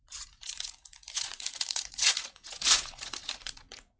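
Foil trading-card pack being torn open and its wrapper crinkled as the cards are pulled out: a run of rustles with the loudest at about two and three seconds in.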